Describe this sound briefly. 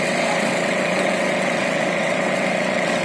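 Small truck's engine idling steadily, with an even, unchanging hum.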